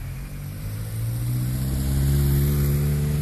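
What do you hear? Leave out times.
Vehicles driving past one after another: a WWII army jeep's engine.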